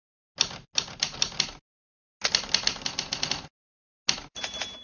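Sampled vintage typewriter key strikes from a Mac typewriter-sound app, one clack per key pressed, coming in quick runs from about half a second in. Near the end a short bell ding rings out like a typewriter's carriage-return bell.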